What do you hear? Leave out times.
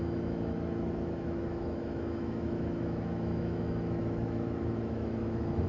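An R46 subway train standing in the station with its doors open, giving off a steady electrical hum of several held tones over a ventilation-like rush.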